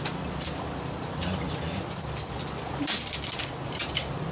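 Insects chirping: a faint steady shrill tone with a few short chirps, broken by a handful of sharp clicks, the loudest about three seconds in.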